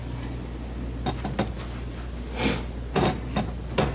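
A few faint, short clicks and taps of an aluminium stovetop espresso pot being handled and set on a glass-top electric stove, with a soft rustle past the middle, over a low steady hum.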